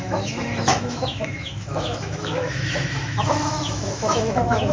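Aseel chickens clucking, mixed with many short, high chirps.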